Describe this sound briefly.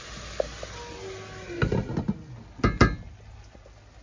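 Peas, carrots and minced meat sizzling in butter in a stainless steel pan, stirred with a wooden spoon.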